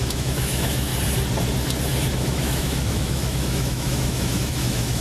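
Swamp buggy's engine running steadily as the buggy drives along, a constant low drone.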